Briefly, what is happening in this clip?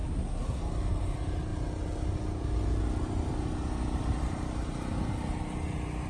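Engines running steadily, a continuous mechanical hum with a deep low rumble.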